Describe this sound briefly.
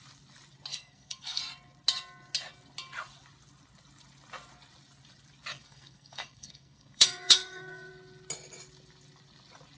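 A utensil stirring and tossing pasta in a hot cast iron wok.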